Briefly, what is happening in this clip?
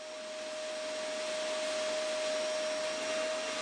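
Vacuum cleaner running steadily: a rushing of air with a constant whine.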